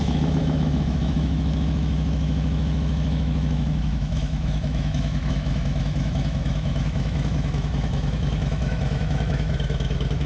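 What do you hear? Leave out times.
2016 Harley-Davidson Road Glide Ultra's Twin Cooled Twin Cam 103 V-twin, breathing through a D&D Fat Cat 2-into-1 exhaust, starting up and catching right away.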